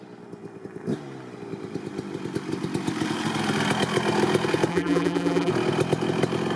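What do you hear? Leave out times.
1995 Honda CR250R's 250cc single-cylinder two-stroke engine, with a Pro Circuit R-304 Shorty silencer, revving hard as the dirt bike accelerates, its pitch rising and falling quickly with the throttle.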